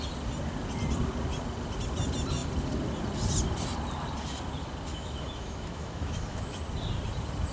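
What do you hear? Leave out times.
Wild songbirds calling and singing: scattered short chirps and quick trills, over a steady low rumble.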